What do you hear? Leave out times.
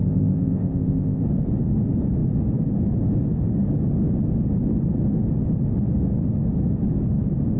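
Steady low rumble of an airliner's jet engines and airframe, heard inside the passenger cabin as the plane rolls along the runway for takeoff.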